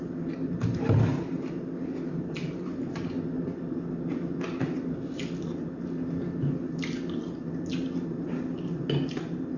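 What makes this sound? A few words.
handling noise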